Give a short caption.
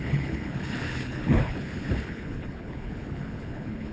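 Small open fibreglass boat pushing out through breaking surf: a steady rush of wind and water.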